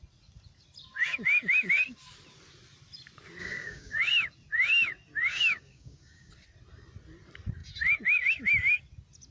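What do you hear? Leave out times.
Whistle exchange between a person and a young Alexandrine parakeet: runs of short, rising-and-falling whistled notes, three or four at a time.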